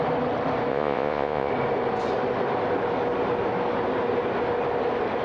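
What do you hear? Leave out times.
Train running through a station: a steady rumble of wheels on rail under a constant whine.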